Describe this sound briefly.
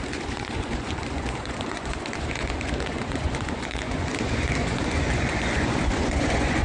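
Light rain falling, with many scattered drops tapping one by one.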